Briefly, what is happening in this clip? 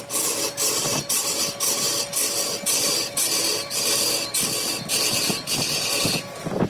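Wood lathe turning a workpiece, a cutting tool shearing the spinning wood with a steady hiss broken by frequent abrupt short gaps.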